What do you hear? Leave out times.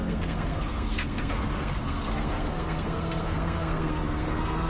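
Renault 18 rally car's four-cylinder engine, heard from inside the cabin, running hard on a dirt stage.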